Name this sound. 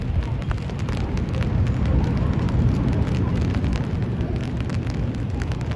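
wind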